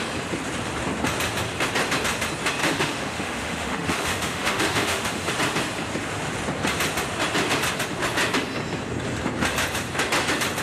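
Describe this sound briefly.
Freight train of autorack cars rolling past close by: a steady rolling rumble with the wheels clacking in repeated groups of clicks as each truck passes over the track.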